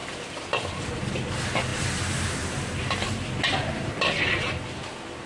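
Metal spatula stirring and scraping in a steel wok while food sizzles in the hot oil, with several sharp clanks as the spatula strikes the wok.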